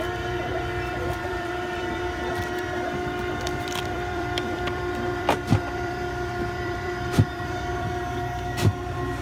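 Steady hum of an electric motor running, held at several fixed pitches, with a few sharp clicks and knocks from about halfway through.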